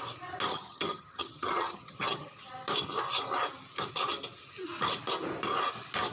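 Metal slotted spatula scraping and tapping against a frying pan as eggs in oil are stirred and broken up into scrambled egg, in quick, irregular strokes.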